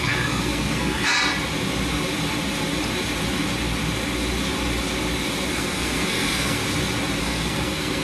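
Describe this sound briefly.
Steady engine rumble of street traffic.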